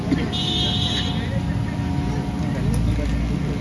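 Steady low hum with faint, indistinct speech, and a brief high-pitched trill about half a second in.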